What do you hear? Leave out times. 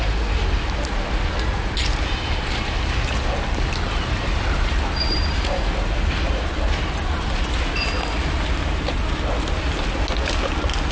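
Crickets chirping steadily and high-pitched over the low rumble of a freight train headed by an Electroputere LDE 060-DA diesel locomotive as it moves slowly away.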